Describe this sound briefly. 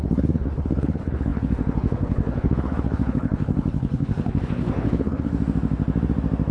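Kawasaki Z250's parallel-twin engine running as the motorcycle slows from speed, its pitch falling steadily.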